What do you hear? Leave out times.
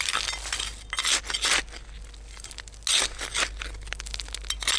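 Hand trowel digging.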